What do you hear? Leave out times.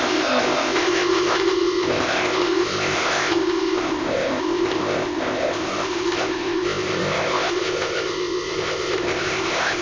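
Race car engine at high revs, heard from inside the stripped cabin on a hillclimb run. The note climbs and falls again and again with throttle and gear changes.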